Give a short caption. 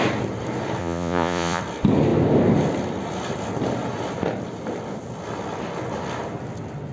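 Diwali ground spinner firework (chakri) hissing as it spins and throws sparks.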